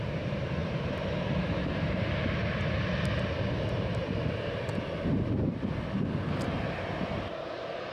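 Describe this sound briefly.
Boeing 787-8 Dreamliner's Rolls-Royce Trent 1000 jet engines running as the airliner lines up on the runway.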